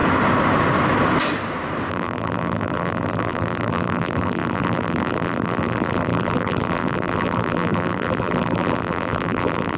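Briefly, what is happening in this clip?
Peterbilt semi-truck's diesel engine running steadily as the loaded flatbed rig moves off and drives away.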